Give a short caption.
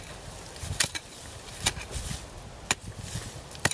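Pickax swung repeatedly into the dirt and roots at the base of a large tree stump.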